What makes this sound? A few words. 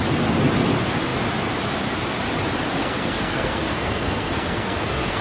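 thunder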